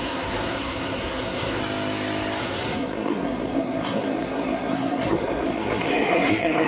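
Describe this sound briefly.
Pressure washer running steadily: the engine hum sits under the hiss of the water jet.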